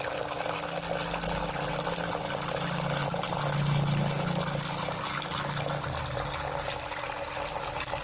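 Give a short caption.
Water from a tiered cement tabletop fountain trickling and splashing as it spills from pot to pot into the basins below, with a steady low hum underneath.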